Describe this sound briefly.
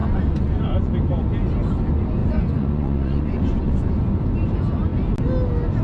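Steady cabin noise of an Airbus A320-251N in flight, engine and airflow together, heard from a window seat over the wing.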